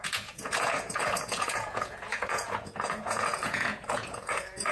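Hard plastic clicking and rattling as a small dog noses at a plastic treat puzzle toy, shifting its lids and knocking the toy about on a wooden floor: irregular clicks and clatters.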